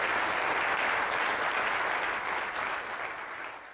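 Audience applauding, dense clapping that slowly dies away over the last second and then cuts off suddenly.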